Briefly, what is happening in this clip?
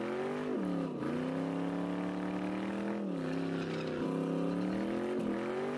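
Car engine revving hard during a burnout, the revs climbing and dropping back several times, over the rush of a spinning tire on pavement.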